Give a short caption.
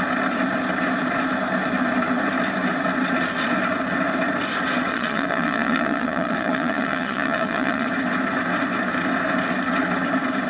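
Steady roar of a downhill race kart rolling fast on asphalt, heard from on board the kart.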